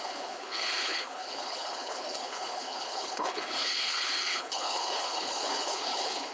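Two short breaths blown out, about half a second in and again around three and a half seconds in, as a man puffs cigar smoke into a vacuum hose to smoke-test the engine for a vacuum leak. A sharp click comes just before the second breath, over a faint steady hum.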